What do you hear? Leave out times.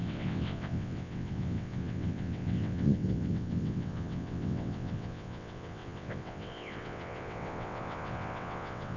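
Wind buffeting the camcorder microphone.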